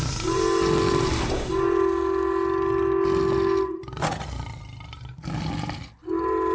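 Train horn sounding in steady blasts, a short one and then one of about two seconds, with a tiger roar between about three and a half and five and a half seconds in, and the horn starting again near the end.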